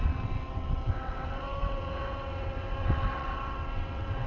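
Distant electric motor and propeller of an FX-61 Phantom flying wing in flight, a steady drone that rises slightly in pitch about two seconds in, over low wind rumble on the microphone.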